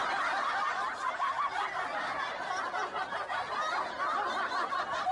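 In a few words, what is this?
laughter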